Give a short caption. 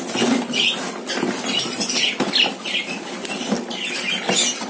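King-size budgerigars fluttering and scrabbling inside a small wire cage, with wings beating against the wire and short chirps.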